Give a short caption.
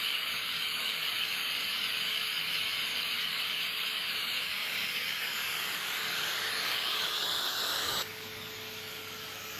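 Numatic Henry Xtra vacuum cleaner running with a steady hiss of suction.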